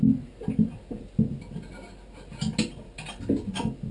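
A flathead screwdriver turning the square-head screw of a hose clamp on a Vacuflush marine toilet: light metallic clicks and ticks, with dull knocks and bumps against the toilet base, the loudest knocks right at the start.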